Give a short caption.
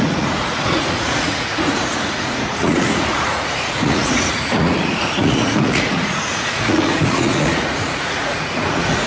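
A pack of 2WD 17.5 brushless electric RC buggies racing: a steady whir of motors and tyres on the track.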